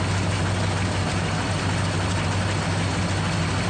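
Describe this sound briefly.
Large antique tractor engine running steadily after a cold start, a deep even drone with no change in speed.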